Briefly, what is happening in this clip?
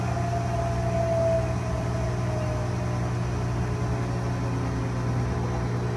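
GE washing machine coasting down from its full-speed spin.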